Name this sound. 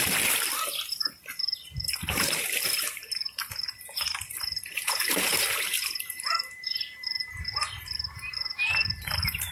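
duck splashing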